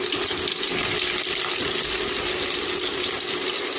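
Flour-coated chicken pieces deep-frying in a pan of hot oil: a steady sizzle with constant small, irregular crackles and pops.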